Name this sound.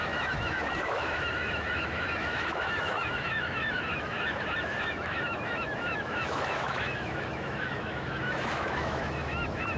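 bird flock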